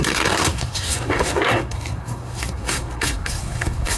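A deck of oracle cards being shuffled: a dense, fast flutter of cards just after the start, then scattered sharp clicks and flicks of cards for the rest of the time.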